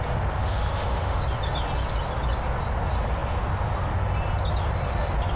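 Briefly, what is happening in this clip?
Steady low outdoor rumble and hiss, with small birds chirping on and off throughout.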